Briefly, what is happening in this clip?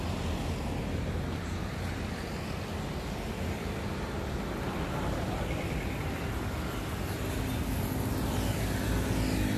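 Street traffic: motorbikes and cars passing on the road.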